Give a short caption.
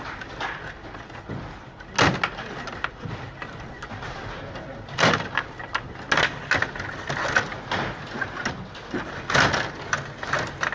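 Rod hockey played on a Stiga Play Off table: the sliding and spinning rods and plastic players give irregular sharp clacks and knocks, some in quick rattling clusters, as the puck is struck and knocked about the rink.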